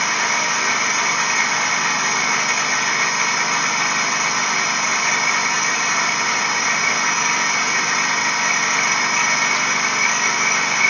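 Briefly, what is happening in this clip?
Emco F1 CNC milling machine drilling a cast iron backplate: a steady machine hum.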